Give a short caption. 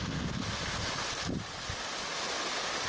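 Small waterfall pouring down a stone wall and splashing onto the road, a steady rushing hiss.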